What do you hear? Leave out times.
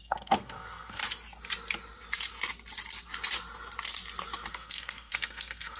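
AAA batteries being pushed into the spring terminals of an electric pepper grinder's plastic battery holder: irregular clicks and rattles of batteries against plastic.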